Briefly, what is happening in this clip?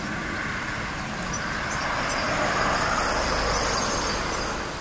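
Outdoor ambience.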